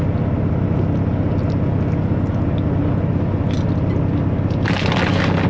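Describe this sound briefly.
Food preparation: cooked macaroni tipped from a plate into a metal pot and stirred with a metal spoon.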